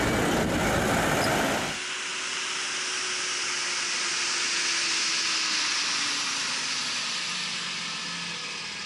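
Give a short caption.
Farm tractors working in the field, their diesel engines running steadily while pulling implements. The sound comes in three short stretches.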